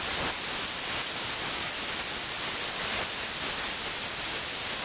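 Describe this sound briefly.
Loud, steady static-like hiss, strongest in the high range, with a few faint clicks and nothing else standing out above it.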